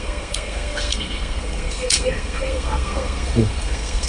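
Light metallic clicks of a spinning reel's small parts being handled as the rotor nut is taken off and set down: about four faint clicks, the loudest about two seconds in.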